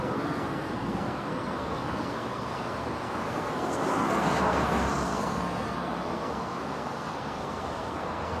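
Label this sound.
jet engine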